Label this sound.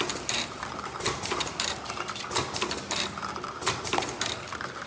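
capping machine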